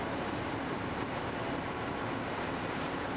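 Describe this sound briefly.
Steady, loud street noise with no break.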